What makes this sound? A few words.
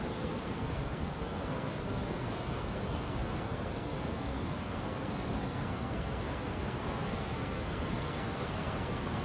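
rushing water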